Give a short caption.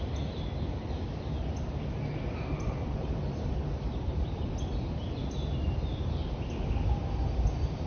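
Outdoor ambience: faint, scattered bird chirps over a steady low background rumble.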